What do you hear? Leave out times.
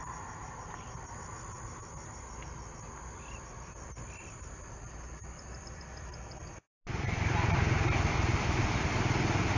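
Insects trill steadily and high-pitched over still floodwater.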